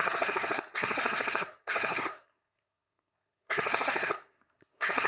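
Airsoft rifle firing on full auto in five short bursts of rapid, evenly spaced shots. There is a pause of about a second between the third and fourth bursts.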